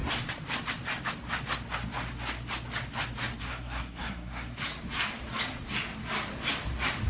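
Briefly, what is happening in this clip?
Nylon snow pants swishing as a child walks and runs.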